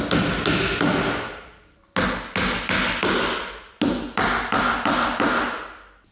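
Hammer tapping the nails of a wooden tackless carpet strip down into the floor, about three quick blows a second, in short runs that break off every two seconds or so.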